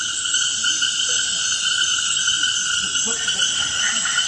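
Steady night chorus of frogs and insects, several high-pitched trills layered over one another without a break.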